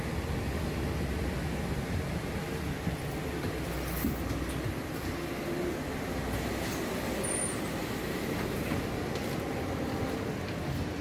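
City bus running, heard from on board: a steady, loud engine and road rumble that cuts off suddenly near the end.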